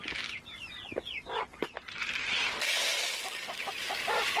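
Chickens clucking and chirping around a feeder. A sharp knock comes a little under two seconds in. From a little past halfway, grain feed is poured from a scoop into a plastic feeder pan, making a steady grainy hiss.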